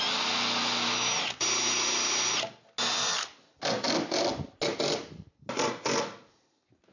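Cordless drill/driver driving screws into a plywood drawer: two longer runs at steady speed with a motor whine, then a shorter run and a quick series of short trigger bursts as screws are run home.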